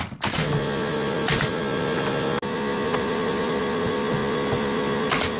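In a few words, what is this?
nail gun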